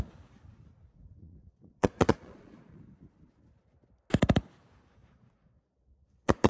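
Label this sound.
fireworks cake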